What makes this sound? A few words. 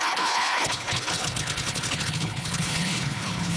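car engine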